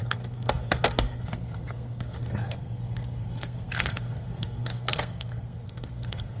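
Light clicks and taps of fingers handling an opened laptop's internal parts and ribbon cables, in small scattered clusters about half a second in and again around three and a half to four and a half seconds in, over a steady low hum.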